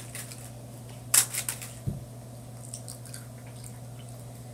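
Small handling noises at a table: a few soft clicks and rustles from fingers in a cardboard jelly bean box, and one dull knock about two seconds in, over a steady low hum.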